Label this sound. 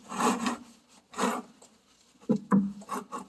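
glove rubbing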